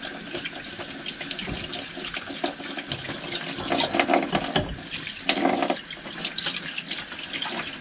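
Galley sink tap running while a plastic rudder-bearing ball is rinsed under it by hand, water splashing over the part with small knocks and rubs as it is turned, a little louder about three and a half to five and a half seconds in.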